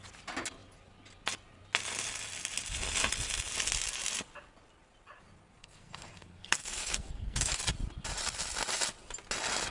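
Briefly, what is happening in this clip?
Stick (arc) welding on steel railing.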